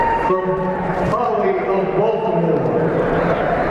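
A man announcing names over an arena public-address system, his voice echoing through the hall.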